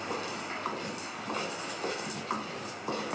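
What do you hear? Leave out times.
A wooden stick stirring thick corn dough (ewokple) in an aluminium pot, a steady scraping with light irregular knocks against the pot. It is stirred hard so that no lumps form as the dough cooks.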